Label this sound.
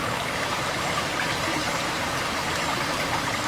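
stream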